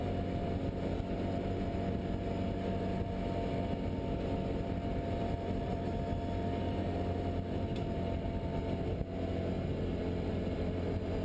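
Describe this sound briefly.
Can-Am Outlander 1000 ATV's V-twin engine running under way at a steady cruising pace, a constant drone that holds a nearly even pitch.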